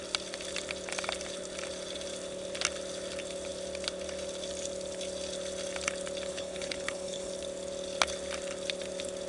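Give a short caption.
Outdoor shower running: water spraying and splashing, with a steady hum of several tones in the water supply and scattered sharp ticks of drops.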